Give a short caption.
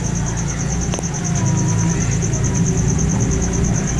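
A cricket trilling steadily in a fast, even, high-pitched pulse over a low background rumble.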